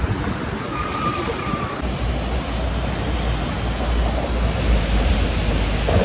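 Teesta River rushing in whitewater rapids over a rocky bed: a steady roar of water, with wind buffeting the microphone from about two seconds in.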